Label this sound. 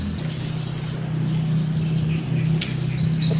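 bird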